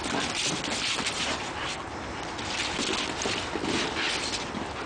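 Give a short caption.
Several dogs playing together.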